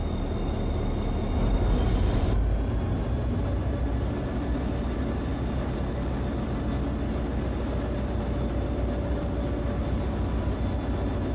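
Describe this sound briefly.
Stationary Metra F40PH diesel-electric locomotive running at a standstill: a steady engine rumble with a constant high whine.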